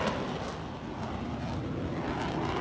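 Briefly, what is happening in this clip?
Fighter jet engines roaring on a low pass.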